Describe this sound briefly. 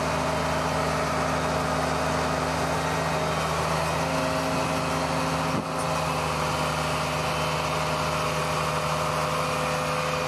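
1997 GMC C7500 digger derrick truck's engine running steadily while powering its hydraulic auger. Its hum steps in pitch a few times.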